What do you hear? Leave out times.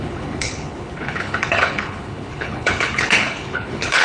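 Glass-and-metal cocktail shaker.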